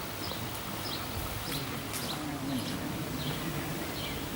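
A small bird chirping over and over, short high notes that fall in pitch about twice a second, faint over a low, even outdoor background hum, with a couple of faint clicks.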